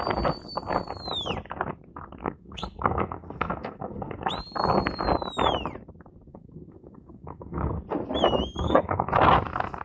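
Sheepdog handler's whistle commands to a collie working sheep. The first whistle is long and steady, about a second and a half, and drops at the end. A second one about four seconds in rises, holds and falls. A short warbling whistle, lower in pitch, comes near the end. Bursts of rushing noise fall between the whistles.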